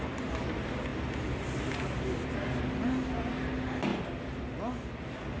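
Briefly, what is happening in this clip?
Steady hum of bookbindery machinery running.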